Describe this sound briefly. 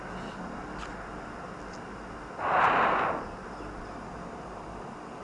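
Lamb lungs and onions cooking in a pot on the stove: a steady sizzling hiss.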